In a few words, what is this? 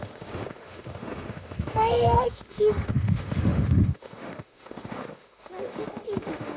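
footsteps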